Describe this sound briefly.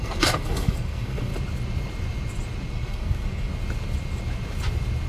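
Steady low rumble inside a parked Boeing 777-200's cabin.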